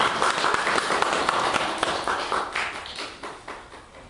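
A small audience clapping after a piano piece. The clapping is dense at first, then thins out, with only a few separate claps near the end.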